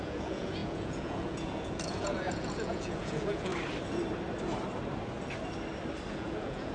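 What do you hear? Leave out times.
Crowd ambience: scattered voices of people talking and moving about, over a steady hum.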